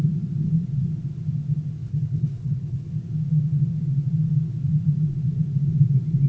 Klondike Park Lake Bridge Labadie Hum, Augusta, Missouri, USA - Labadie Hum
Hydrophone used as contact mic attached to metal bar of bridge that sits on frozen lake surface captures hum of Labadie Energy Center.